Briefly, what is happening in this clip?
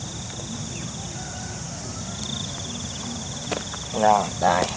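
A steady, high-pitched chorus of insects in the grass.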